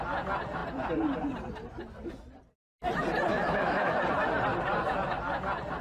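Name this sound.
laughter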